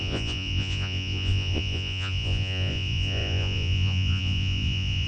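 Steady chorus of crickets trilling, with a few faint scattered clicks.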